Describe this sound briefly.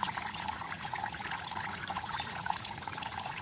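Water trickling and pouring.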